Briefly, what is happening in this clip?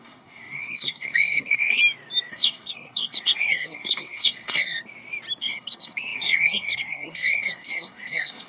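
Oriental magpie-robin singing softly and almost without pause.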